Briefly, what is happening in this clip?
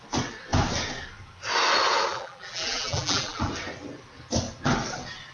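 A woman breathing hard during a bodyweight exercise.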